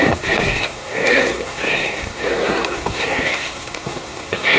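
A person breathing hard and fast close to the microphone, about seven quick breaths with a short pause near the end, after running. A few faint clicks sound between the breaths.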